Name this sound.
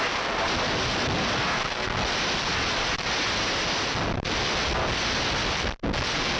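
distorted audio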